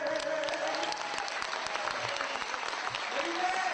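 Concert audience applauding, a dense, steady clatter of hand claps. A held sung note dies away about a second in.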